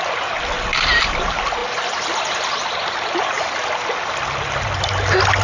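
Shallow river water flowing steadily, a continuous rushing trickle, with one brief sharper sound about half a second in.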